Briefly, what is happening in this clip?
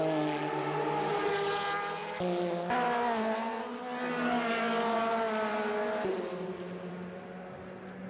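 Race car engines running at trackside, several engine notes overlapping and stepping in pitch now and then.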